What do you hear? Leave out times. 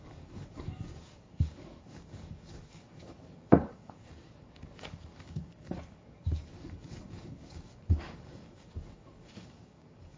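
Wooden rolling pin rolling and pressing pie dough on a bamboo cutting board, with scattered dull knocks as the pin meets the board.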